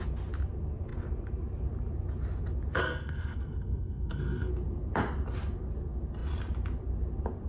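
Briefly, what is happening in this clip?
Chef's knife roughly chopping macadamia nuts on a bamboo cutting board: irregular knocks of the blade on the board, a handful of them sharper and louder, over a low steady hum.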